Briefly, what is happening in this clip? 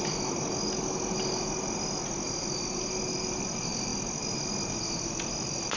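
Evening chorus of crickets and other insects in the woods: several steady high-pitched chirring notes, one of them pulsing quickly.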